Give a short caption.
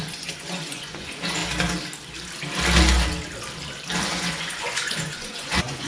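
Water lapping and sloshing in a hot-spring soaking pool as bathers move in it, with a few low thumps.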